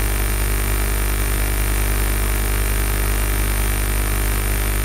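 Steady electrical mains hum with a thin high-pitched whine and hiss, unchanging throughout.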